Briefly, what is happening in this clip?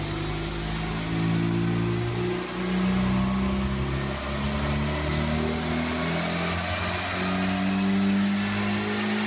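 Ford Puma's 1.7 VCT four-cylinder engine driving the car on a chassis dyno's rollers: it revs up in repeated climbs, the pitch dropping back at each gear change.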